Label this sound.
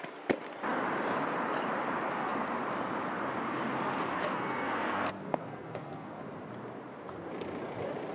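inline skates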